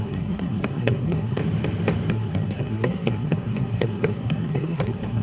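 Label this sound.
cooking pot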